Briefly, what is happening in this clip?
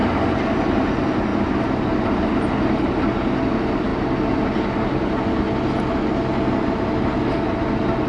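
Diesel engines of a Liebherr 944 crawler excavator and a Roman tipper truck running steadily as the excavator loads earth into the truck.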